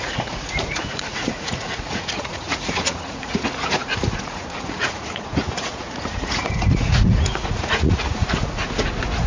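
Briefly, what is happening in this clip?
Footsteps on a paved path, a steady run of light clicks and scuffs as people walk with a puppy on a lead.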